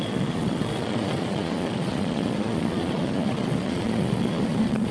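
Road traffic on a flooded street: vehicle engines running under a steady wash of noise from tyres moving through standing water.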